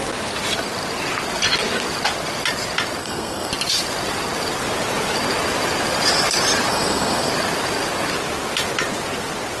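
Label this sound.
clicks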